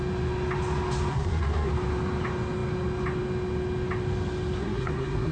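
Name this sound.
bus indicator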